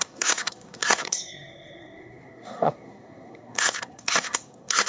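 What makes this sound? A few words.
airsoft gun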